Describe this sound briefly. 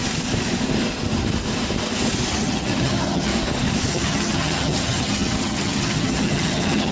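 Dog sled runners scraping and rattling over rough glacier ice as the team pulls, a steady loud noise full of small rapid jolts from the sled, which has no suspension.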